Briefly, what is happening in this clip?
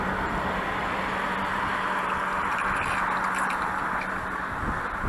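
A motor runs steadily with a low hum under a hissing whirr.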